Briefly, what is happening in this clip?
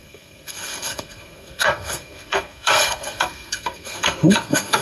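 Workshop work on a riding mower's exhaust pipe.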